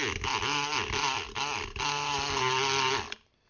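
Multipick Kronos electric pick gun buzzing as its vibrating needle works the pins of a five-pin cylinder lock under light tension. The pitch wavers and the buzz breaks off briefly a few times, then stops near the end once the lock has opened.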